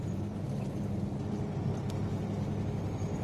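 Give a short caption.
Semi truck's diesel engine running steadily under way, a constant low drone heard from inside the cab.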